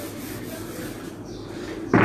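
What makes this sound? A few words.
whiteboard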